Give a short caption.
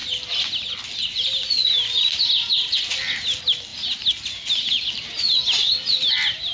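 Chickens clucking softly in a series of low, evenly spaced notes, under a steady chatter of rapid, high-pitched chirps.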